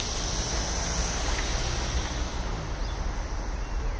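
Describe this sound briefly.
Wind buffeting the microphone: a steady low rumble under an even hiss.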